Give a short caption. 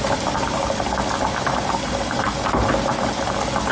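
Pickled-vegetable fish broth bubbling in a pan, a dense steady crackle of bursting bubbles.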